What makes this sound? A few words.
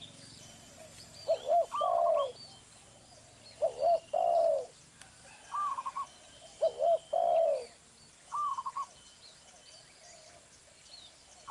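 dove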